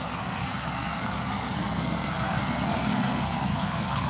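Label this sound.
insects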